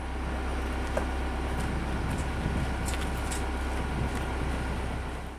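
Steady low rumble of an idling car engine, with a few faint clicks over it.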